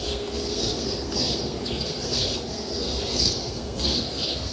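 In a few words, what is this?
bird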